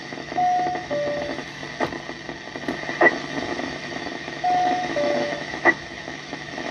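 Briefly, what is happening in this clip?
Yaesu FT-102 transceiver receiving 10 m FM, its speaker giving a steady hiss broken by sharp clicks.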